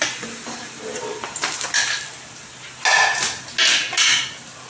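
Steel kitchen utensils clinking and clattering, a perforated steel skimmer knocking against a steel plate: light scattered knocks, then three loud ringing clanks in quick succession about three seconds in.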